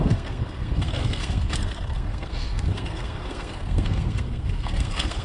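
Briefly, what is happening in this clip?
Mountain bike rolling fast down a dirt trail: steady wind buffeting the microphone, knobby tyres crunching over dirt and leaves, and frequent clicks and rattles from the bike jolting over bumps.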